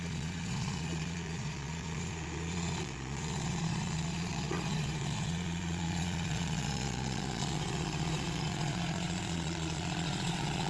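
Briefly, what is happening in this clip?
Tractor diesel engine working hard, hauling a loaded trailer up a steep rocky track. The engine speed rises and falls several times as the driver works the throttle under load.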